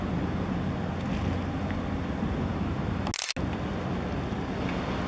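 Steady outdoor harbour ambience: wind buffeting the microphone over a low, even rumble. About two-thirds of the way through, the sound cuts out briefly with a sharp click at an edit.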